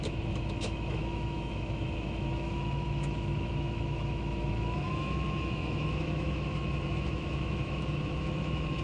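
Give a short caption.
Tractor engine running steadily, heard from inside the cab, with a constant whine over the engine hum.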